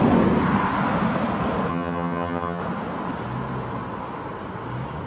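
A passing vehicle's noise, loudest at the start and fading steadily as it moves away.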